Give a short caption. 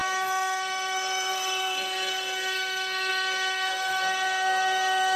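Overhead pin router running at speed with a steady high whine, its custom bit cutting a Honduras mahogany guitar neck blank as it is fed along a template.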